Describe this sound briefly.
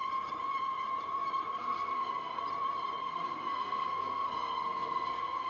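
DSG Type 21 lathe turning a long grade 5 titanium bar, running with a loud, steady high-pitched whine.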